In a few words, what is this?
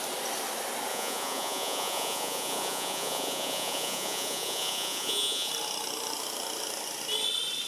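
baby monkey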